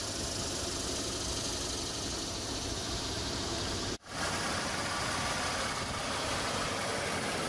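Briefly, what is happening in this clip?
Third-generation Toyota 4Runner's 3.4-litre four-cam 24-valve V6 running, a steady engine sound with hiss, idling and on the move in spliced clips.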